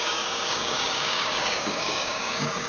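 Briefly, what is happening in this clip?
Vacuum cleaner running with a steady rushing hiss and a steady whine, its nozzle rubbing over the plastic engine cover in a car engine bay.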